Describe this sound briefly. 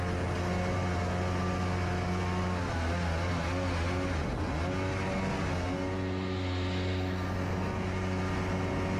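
Supercharged mini jet boat's engine running.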